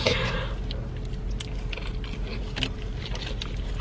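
Close-up sounds of chewing a mouthful of burrito: scattered soft mouth clicks, with a brief rustle near the start.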